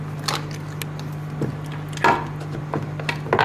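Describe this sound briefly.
Wristwatches being handled: a scattering of sharp clicks and knocks from metal watch cases and strap buckles.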